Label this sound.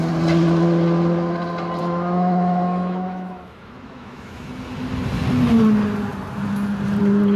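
rally car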